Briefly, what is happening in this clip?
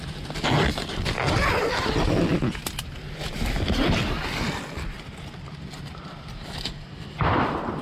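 Rustling and bumping.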